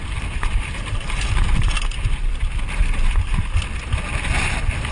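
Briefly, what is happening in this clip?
Mountain bike descending a dry, rocky dirt trail: tyres rumbling over the ground and wind buffeting the camera microphone, with frequent clicks and rattles from the bike.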